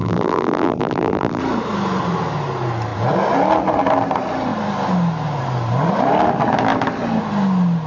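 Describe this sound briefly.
Lamborghini Urus twin-turbo V8 revved again and again at standstill through a Fi valvetronic cat-back exhaust in Corsa/Sport mode.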